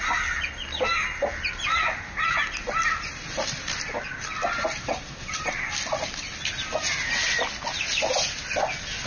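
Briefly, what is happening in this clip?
Aseel chickens clucking in short repeated calls.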